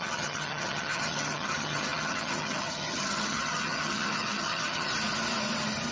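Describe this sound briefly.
Bandsaw running and cutting a curve through a thick wooden slab.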